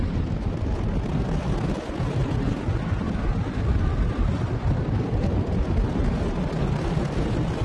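Saturn V rocket's five F-1 first-stage engines firing at liftoff: a loud, steady, deep rumble with a hiss above it.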